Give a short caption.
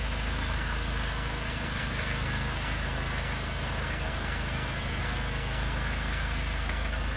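Truck-mounted forklift engine idling steadily.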